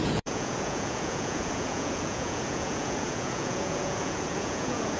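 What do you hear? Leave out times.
Waterfall.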